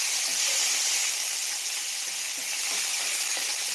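Pork pieces sizzling in oil in a hot cast-iron skillet: a steady frying hiss, with faint scrapes and knocks as a wooden spatula stirs them.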